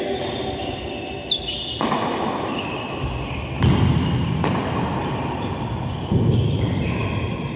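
Badminton rally in an echoing sports hall: a shuttlecock is struck by rackets several times, about every one to two seconds, each hit ringing on in the hall, with shoes squeaking on the court floor between hits.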